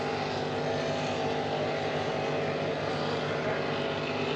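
Steady engine drone of high-horsepower race boats running across the water, mixed with a small propeller plane flying low over the course.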